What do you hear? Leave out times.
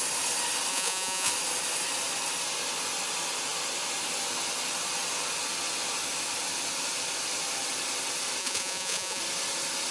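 Sawmill band saw cutting lengthwise through a large log: a steady, noisy rush of the blade running through the wood.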